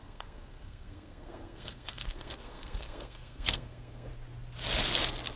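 Rustling and handling noises with scattered clicks, one sharp click just before three and a half seconds in and the loudest rustle about four and a half seconds in, over a low steady hum.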